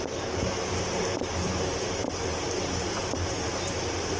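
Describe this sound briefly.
Pink coolant dripping from the opened radiator drain plug, about seven single drops landing at irregular intervals over a faint steady hum.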